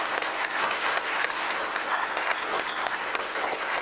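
Large audience applauding, many hands clapping at once in a dense, continuous clatter.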